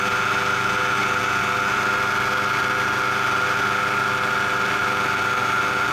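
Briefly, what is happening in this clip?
Paramotor engine and propeller running steadily in cruise flight, a loud, even drone that holds one pitch with no change in throttle.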